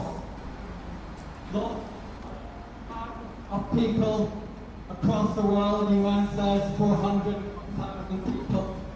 London Derry Street - Extinction Rebellion demonstration
Extinction Rebellion demonstration: Requiem for a Dead Planet “Newspapers – Tell the Truth”
In London – outside Northcliffe House, Derry Street, which is where the Independent, The Daily Mail, The Mail on Sunday, London Live, the Evening Standard and the Metro are all based.